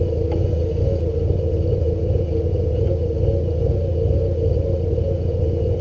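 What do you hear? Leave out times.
An engine running steadily, with a low rumble and a hum that wavers slightly in pitch.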